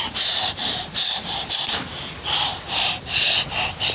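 A baby panting and gasping in a quick run of short, breathy huffs, about three a second.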